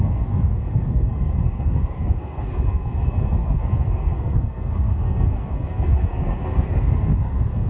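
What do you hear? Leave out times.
MLW-built CP 1557 diesel locomotive, its turbocharged Alco 251 engine running steadily as it hauls the train, heard from a coach window together with a heavy rumble of the moving train and the clickety-clack of wheels over the rail joints.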